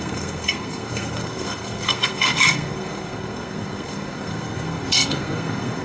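Metal knife and fork clinking and scraping against a plate while cutting through a filled crepe: a light clink about half a second in, a quick run of clinks around two and a half seconds in (the loudest), and one more near the end.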